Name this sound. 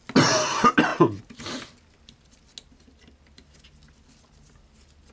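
cough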